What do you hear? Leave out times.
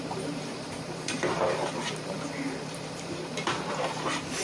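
Perforated metal ladle clinking and scraping against the side of an aluminium pot while stirring rice-flour batter into boiling water.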